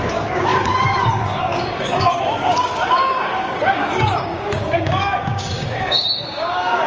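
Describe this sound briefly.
Live basketball game sound in a gymnasium: the ball bouncing on the hardwood under overlapping spectators' voices and shouts that echo in the hall.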